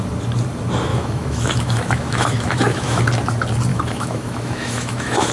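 Boxer mother dog licking and chewing at her newborn puppy and its birth sac: scattered wet mouth clicks and smacks, one sharper click about four and a half seconds in, over a low steady hum.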